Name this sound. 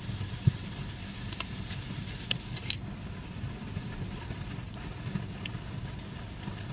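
crochet hook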